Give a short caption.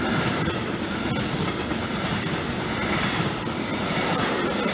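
Freight train wagons rolling past close by, wheels clattering over the rail joints.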